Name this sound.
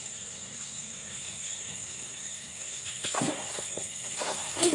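water splash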